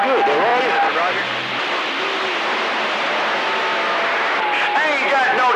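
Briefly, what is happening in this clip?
Radio receiver on a busy CB channel: several faint, garbled voices overlapping under constant static.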